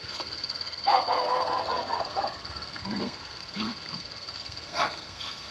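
A steady, high, rapidly pulsing insect trill in rural vegetation, with a harsh animal call about half a second in, and a few faint knocks.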